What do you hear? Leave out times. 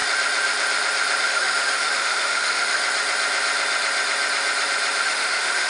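Oil-film friction tester running: its electric motor turns a steel roller that rubs against a weighted test sample in 5W-40 oil heated to 100°C, a steady machine whine with a strong high tone. Weights keep being added to the lever arm to load the oil film until the machine stalls.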